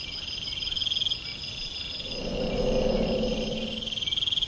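Crickets chirring: a high, rapidly pulsing trill that swells up twice, with a soft low swell rising and fading in the middle.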